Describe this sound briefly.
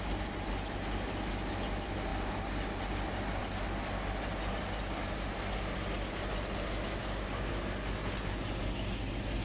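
Miniature wheat thresher running steadily while threshing wheat, its belt-driven drum and motor giving a constant low hum under a dense mechanical noise.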